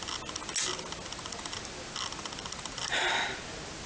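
Clicking at a computer: one sharp click a little under a second in, then a few faint clicks. A short breathy sound comes near the end.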